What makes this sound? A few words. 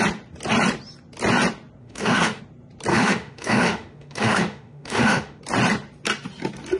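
food processor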